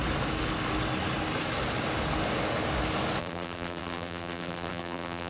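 Food deep-frying in a wok of hot oil: a steady, even sizzle of bubbling oil.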